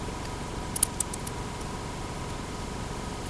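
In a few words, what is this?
small screw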